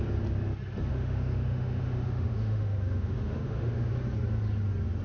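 ATV engine running steadily while riding a dirt trail. There is a short dip in the sound about half a second in.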